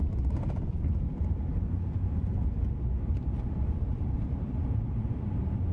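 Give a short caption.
Road and engine noise inside a moving passenger van's cabin, a loud steady low rumble.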